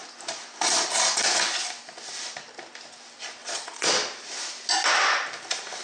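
Kitchen knife slicing the packing tape on a cardboard box, with the box being handled on a wooden table. There are several short scraping rips, and the loudest comes a little past halfway.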